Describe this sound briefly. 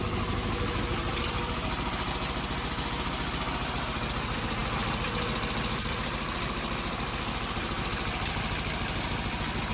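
Fiat 126p BIS's two-cylinder engine running steadily, firing on both cylinders.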